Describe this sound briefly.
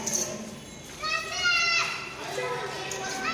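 Children's voices shouting and calling out, with three loud high-pitched calls standing out over a background of chatter.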